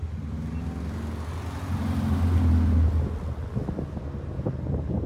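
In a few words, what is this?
car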